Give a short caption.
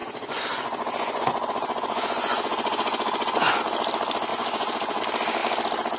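Small boat motor running steadily with a fast, even pulse.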